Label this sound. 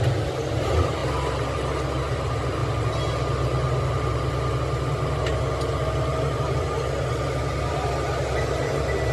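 engine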